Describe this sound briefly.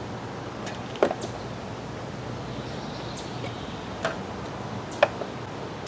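Steady outdoor background noise with about five sharp knocks and clicks.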